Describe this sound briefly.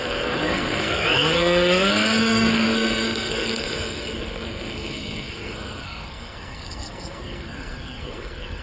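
Electric motor and propeller of a FunCub RC model plane whining as it throttles up for takeoff.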